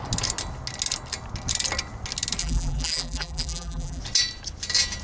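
Hand ratchet clicking in short bursts of back-strokes as it spins out a loosened brake caliper bracket bolt.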